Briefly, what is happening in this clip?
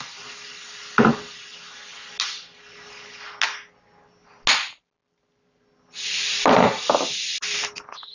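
Hammer striking a hand-held high-speed-steel combination marking stamp, punching characters into a metal sheet.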